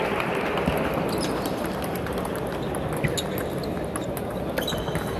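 Table tennis rally: the ball clicking sharply off the paddles and the table in an irregular run of pops, over a steady background hum in a large hall.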